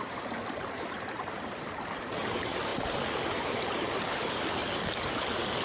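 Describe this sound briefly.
Steady rush of running water, a mountain stream flowing among boulders, with two boot steps knocking on rock.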